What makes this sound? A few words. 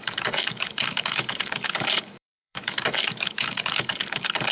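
keyboard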